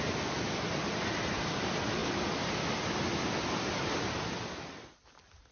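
Amicalola Falls' white water rushing down over rock: a steady, loud, even rush of falling water. It fades away about four and a half seconds in.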